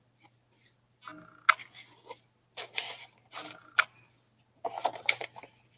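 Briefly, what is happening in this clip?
Paper handling on a handmade journal: a tag card slid in and out of a paper pocket with light rustles, clicks and taps.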